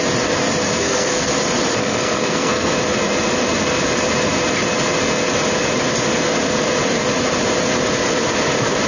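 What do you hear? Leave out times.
Steady hum and airy hiss of an automatic transfer molding machine running, with a steady mid-pitched tone and no distinct knocks.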